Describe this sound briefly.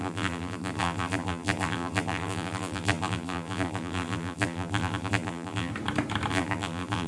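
Continuous fast typing on a Vortexseries VX64 Lite mechanical keyboard with lubed Gateron Black linear switches, GSA-profile keycaps and a foam-lined plastic case: a dense, unbroken stream of keystroke clacks. A faint steady hum sits underneath.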